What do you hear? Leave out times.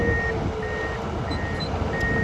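Komatsu D51PXi crawler dozer's diesel engine running under load with track noise.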